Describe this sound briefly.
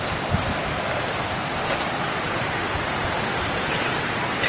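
Steady rushing hiss of flowing water, with a few faint brief rustles on top.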